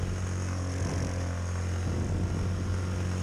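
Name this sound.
ATV engine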